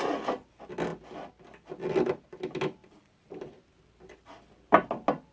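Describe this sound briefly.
A 2x4 being shifted and slid about on a benchtop band saw's metal table, making irregular scraping rubs and light knocks of wood on metal.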